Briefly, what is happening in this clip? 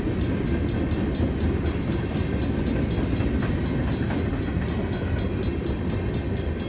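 A freight train's cars rolling steadily past, with the loud, continuous noise of steel wheels on the rails.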